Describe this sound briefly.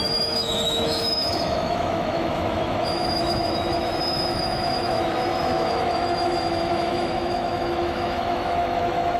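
Open steel freight wagons rolling slowly past, their wheels rumbling on the rails and squealing.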